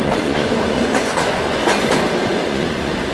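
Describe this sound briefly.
Passenger train running on the rails, heard from inside a sleeping-car compartment: steady running noise with wheels clattering over rail joints.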